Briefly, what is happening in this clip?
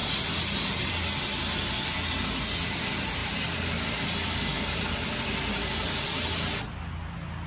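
Battery-powered leaf blower running steadily, a rushing hiss of air as it blows dust off the overhead feed lines and fixtures.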